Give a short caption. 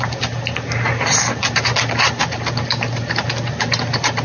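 Eating sounds: light, irregular clicks of a wooden spoon against a small ceramic bowl, with soft chewing of mushy, porridge-like rice.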